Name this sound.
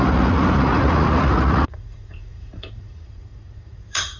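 ambient noise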